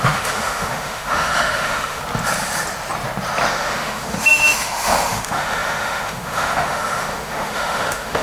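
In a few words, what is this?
footsteps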